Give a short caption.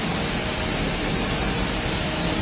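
Steady rush of road traffic passing close by: car and pickup engines and tyre noise.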